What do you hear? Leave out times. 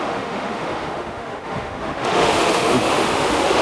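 Ocean surf washing against the rocks below, with wind on the microphone.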